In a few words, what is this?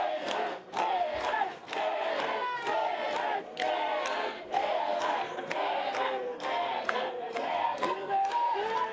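crowd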